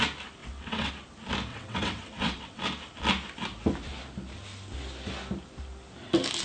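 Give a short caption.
A barbed felting needle stabbing into wool felt over a foam pad.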